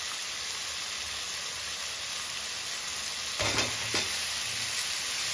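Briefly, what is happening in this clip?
Brinjals frying with onion-tomato masala in sesame oil in an aluminium kadai, a steady sizzle.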